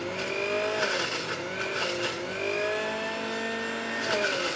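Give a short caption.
Preethi Zodiac mixer grinder running with its juicer jar, juicing beetroot and pomegranate. The motor whines steadily and dips in pitch and climbs back several times.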